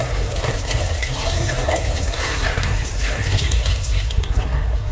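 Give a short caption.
Blended lemon juice poured from a blender jug through a fine mesh sieve into a glass pitcher: a steady stream of liquid splashing and trickling.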